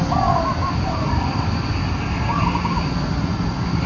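Birds calling in several short, wavering phrases, over a steady low rumble.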